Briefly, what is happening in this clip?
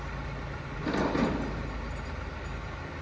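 Heavy recovery trucks' diesel engines running steadily while a tanker body is winched upright.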